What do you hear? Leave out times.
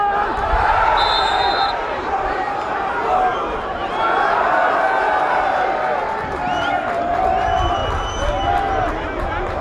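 Voices of spectators and players at a football match: many people shouting and calling at once, overlapping.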